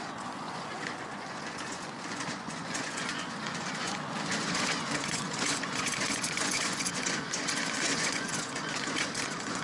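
Footsteps and scuffs on car park tarmac: irregular short clicks that start about three seconds in and grow louder, over a faint steady outdoor background.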